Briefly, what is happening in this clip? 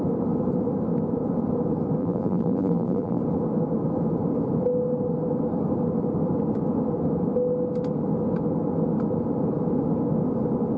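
Steady cabin noise of an Airbus A320-232 airliner in flight, heard from a window seat over the wing: the continuous drone of the jet engines and rushing airflow, with a steady mid-pitched hum running through it.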